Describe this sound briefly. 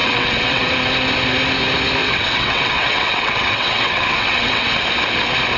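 Engine of a 500cc winged micro sprint car at racing speed, heard on board.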